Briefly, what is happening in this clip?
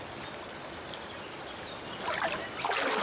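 Shallow spring-fed water trickling and lapping.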